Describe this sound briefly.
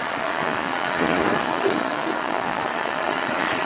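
Bombardier Flexity Outlook streetcar rolling past close by on curved track, a steady running noise with a few sharp clicks from the wheels on the rails.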